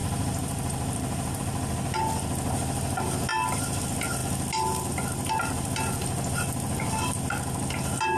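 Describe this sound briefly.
Wooden spatula stirring food in a frying pan, knocking and scraping against it now and then, with a few sharp knocks.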